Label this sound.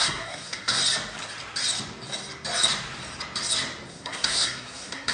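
hand plane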